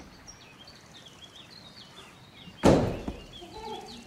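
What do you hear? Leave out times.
Quick high bird-like chirps twittering.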